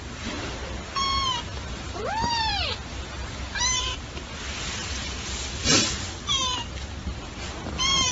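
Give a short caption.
Munchkin kitten mewing over and over.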